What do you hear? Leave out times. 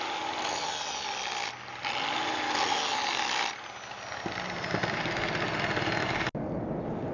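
Electric angle grinder with a sanding disc grinding a steel billhook blade: a loud, harsh rasp over a motor whine that rises and falls as the disc is pressed on and eased off.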